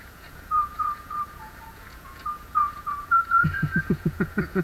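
A person whistling a short tune, a string of brief clear notes that climbs in pitch. It is followed by a quick run of short low sounds, about eight a second, which are louder than the whistle.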